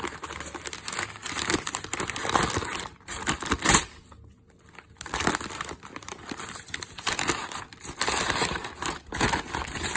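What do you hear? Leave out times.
Newspaper crinkling and rustling as it is unwrapped by hand, in irregular bursts with a few short pauses.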